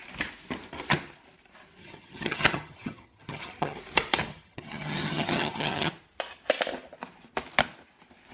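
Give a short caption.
Packaging being handled and opened: irregular rustling and crinkling with many sharp clicks and knocks.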